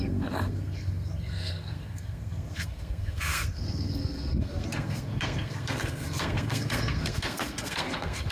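Flip-flops slapping on a concrete rooftop as a toddler walks, a quick irregular patter of light clicks in the second half. A low rumble runs under the first half.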